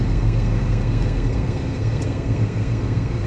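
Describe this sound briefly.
A steady low mechanical hum with a faint hiss over it.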